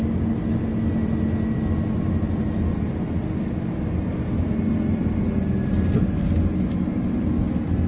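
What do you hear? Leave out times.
Scania K230UB single-deck bus's five-cylinder diesel engine and road noise heard from inside the saloon while the bus travels at speed: a steady low drone.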